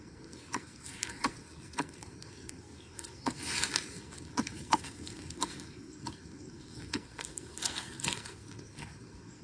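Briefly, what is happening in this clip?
Irregular soft ticks and scuffs of plastic sandals stepping on dry ground, twigs and dead leaves.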